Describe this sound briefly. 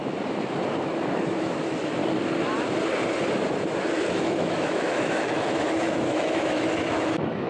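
Jet airliner engines: a loud, steady rush with a low hum.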